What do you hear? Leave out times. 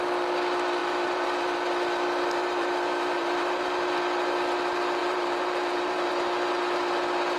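Arctic Cat mini bike's small engine running while riding, with wind rushing past.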